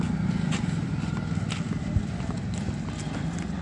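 Steady low rumble of an open passenger vehicle rolling slowly over a brick-paved lane, with a few scattered knocks and rattles.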